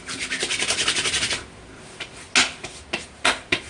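Palms rubbed briskly together for about a second and a half, then several sharp pats of the hands on the face, spreading menthol aftershave after a shave.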